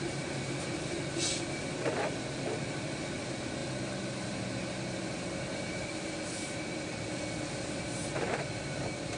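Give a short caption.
Steady engine hum and road noise heard from inside a moving vehicle's cabin as its tyres run on a wet road, with a couple of brief hisses.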